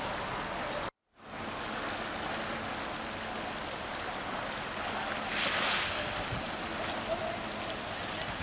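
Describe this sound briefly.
Steady wash of wind on the microphone and small waves lapping along the shore.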